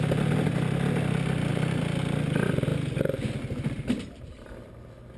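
Shifter kart's 80cc two-stroke Honda CR80 engine running loud and steady with a rapid firing rattle as the kart moves off. About four seconds in it drops abruptly to a much quieter, steady low note.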